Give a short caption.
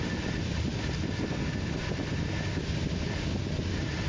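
Steady rush of air over the canopy of a Schleicher ASK 21 glider in flight, heard from inside the cockpit with wind buffeting the microphone.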